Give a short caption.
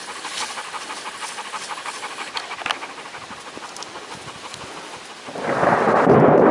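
A dog moving over dry leaf litter with a plastic bucket: light rustling and a couple of sharp knocks.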